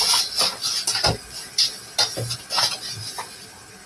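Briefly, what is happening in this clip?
Handling at a painting easel.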